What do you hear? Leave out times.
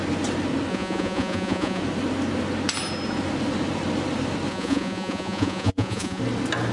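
Hammer blows on red-hot steel on an anvil, struck quickly and evenly, with the anvil ringing after the blows.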